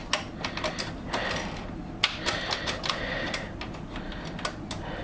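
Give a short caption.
Steel expansion-slot covers being fitted back into the slot bracket of a Dell OptiPlex 790 case: a run of irregular light metal clicks and taps.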